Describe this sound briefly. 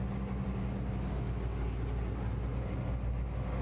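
A passenger motor boat's engine running steadily at cruising speed, a constant low drone, with water rushing past the hull.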